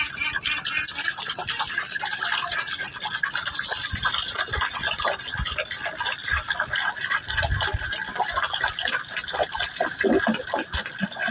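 Water poured from a jug into a birds' drinking bowl, splashing steadily as the bowl fills, with many small splashes and drips.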